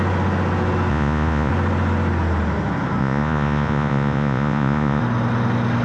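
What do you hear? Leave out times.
Reichdrill T-650 W water well drilling rig's engine running steadily, a low even drone.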